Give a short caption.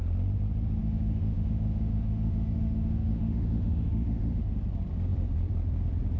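Onboard sound of a Seven-style club race car's engine.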